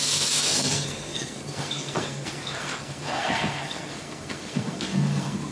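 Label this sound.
water tap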